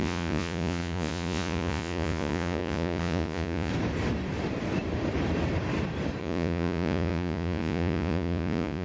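Freight train of boxcars and covered hopper cars passing close by at speed: a steady rumble and rattle of the cars, with the wheels clicking over the rail joints.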